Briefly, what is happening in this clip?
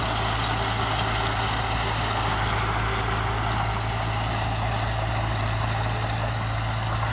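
Heavy diesel earthmoving machinery, a bulldozer and dump truck, running steadily.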